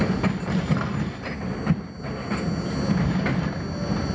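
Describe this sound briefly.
R42 subway car running along elevated track, its wheels rumbling and clattering over the rail joints.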